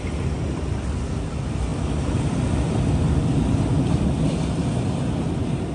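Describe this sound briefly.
Sea waves washing on a rocky shore, with wind rumbling on the microphone.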